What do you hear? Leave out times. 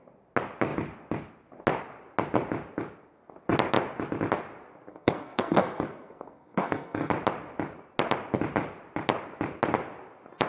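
Fireworks going off.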